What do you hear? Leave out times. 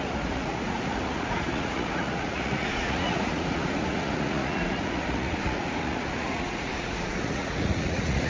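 Sea surf breaking and washing up a sandy beach, a steady rush of waves.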